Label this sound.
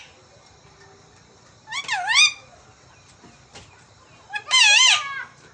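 parakeet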